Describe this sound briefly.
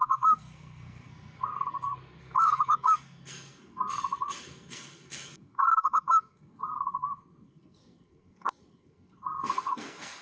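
Zebra dove (perkutut) cooing: short, pitched coos repeated in irregular clusters.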